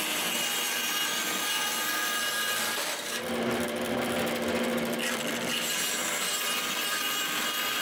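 Bandsaw running and cutting through a round wooden dowel: a steady hum from the saw under continuous sawing noise. The sawing eases briefly about three seconds in.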